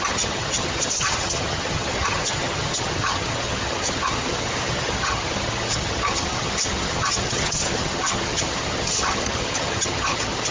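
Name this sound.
marker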